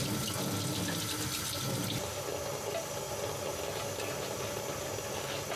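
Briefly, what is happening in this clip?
Kitchen tap turned on and running into a steel sink while a metal pot is rinsed under the stream.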